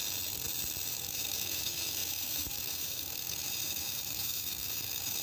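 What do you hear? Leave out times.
MIG welding arc from a Hồng Ký MIG 350 Pro inverter welder with a separate wire feeder, running bare solid wire under shielding gas: a steady crackling sizzle that goes on unbroken.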